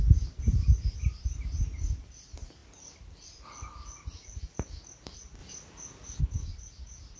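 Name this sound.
insect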